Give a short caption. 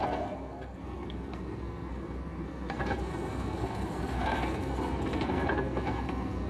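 Hydraulic excavator's diesel engine running steadily as it lowers a steel sheet into the water.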